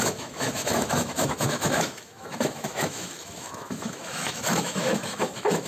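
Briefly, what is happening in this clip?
Plastic film wrapping rustling and crinkling, with cardboard box flaps being pulled about, as a boxed small petrol engine is unwrapped by hand. The handling noise comes in irregular bursts with a few sharp knocks.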